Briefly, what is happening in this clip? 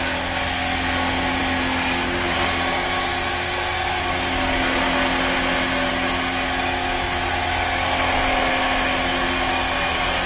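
Align T-Rex 450 V2 electric RC helicopter in flight: a continuous high-pitched motor whine with rotor noise, its pitch wavering slightly as it manoeuvres.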